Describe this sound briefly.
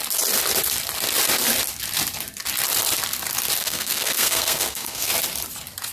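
Clear plastic packaging crinkling in irregular bursts as it is handled and opened.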